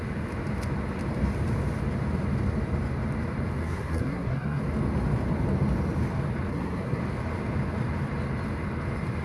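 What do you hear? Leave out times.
Steady engine and tyre noise inside a moving car's cabin.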